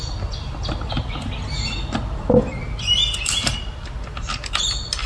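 Small clicks of a screwdriver working screws out of a Subaru SVX instrument cluster's circuit board, with one sharper knock about two seconds in. Birds chirp briefly in the background in the second half.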